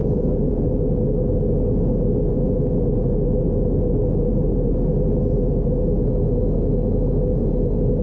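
Steady in-flight cabin noise of an Airbus A321neo at altitude, heard at a window seat over the wing: a loud, even drone of jet engine and airflow with a constant hum.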